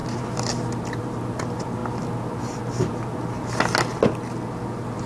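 Writing and handling of a sheet of paper: faint scratches and ticks, then a quick cluster of sharp clicks and rustles about three and a half seconds in.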